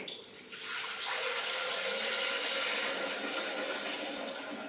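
Tap water running into a stainless steel Thermomix mixing bowl, filling it with a litre of water for steaming. The flow tapers off near the end.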